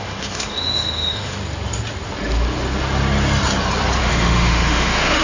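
A motor vehicle's engine running and growing louder from about halfway through, its low rumble becoming the loudest sound near the end. A few faint clicks of a knife against a cutting board come before it.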